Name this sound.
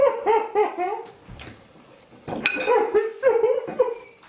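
laughter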